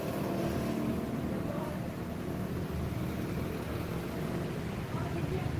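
Steady, loud traffic noise close by: a large coach bus's diesel engine running as it drives slowly past, mixed with motorcycles on the road.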